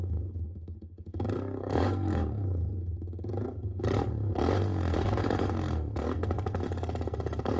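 Suzuki Raider 150's single-cylinder four-stroke engine revving in repeated throttle blips through a Nueng conical tube-type open exhaust, the pitch rising and falling several times. Near the end it settles into a fast, even pulsing.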